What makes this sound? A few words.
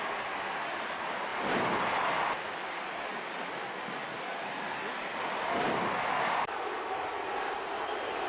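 crowd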